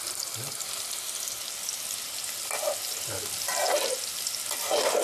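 Bitter gourd slices sizzling in oil in a metal pan, with a slotted metal spatula scraping and clinking against the pan several times as they are stirred.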